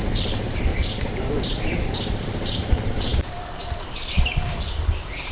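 High, thin chirps repeating steadily about twice a second, with a low rumble underneath that eases off about halfway through.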